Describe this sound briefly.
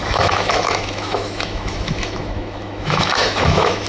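A plastic toy steam locomotive handled by gloved hands.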